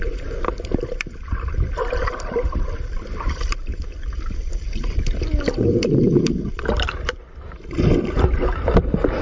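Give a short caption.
Underwater water noise heard through a submerged camera's housing: a steady muffled gurgling rush with low rumble and scattered knocks, as a fishing net full of fish is hauled up through the water.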